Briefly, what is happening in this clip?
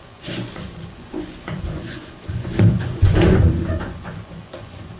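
Scattered soft knocks and rustles.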